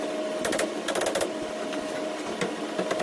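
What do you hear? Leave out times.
Plastic panels and doors of a modular plastic wardrobe cabinet clicking and clacking as they are handled, in short clusters of sharp knocks, over a faint steady hum.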